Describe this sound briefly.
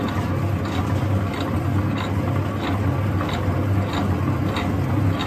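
Stand mixer running, its dough hook kneading soft pandan bread dough in a steel bowl.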